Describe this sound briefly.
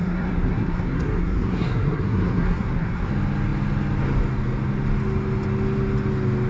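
Farm tractor's diesel engine running at a steady speed under load, heard from inside the cab: a constant low drone with a fainter whine that comes and goes.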